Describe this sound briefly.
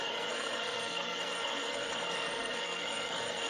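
Metal lathe running under power while the tool of a copy attachment turns a metal bar, following the template: a steady high whine over the hiss of the cut.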